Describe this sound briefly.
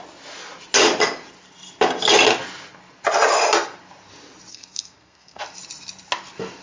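Velcro tearing apart as a plastic toy knife cuts through velcro-joined plastic toy fruit.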